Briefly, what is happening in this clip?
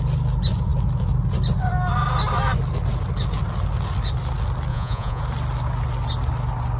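Outdoor ambience.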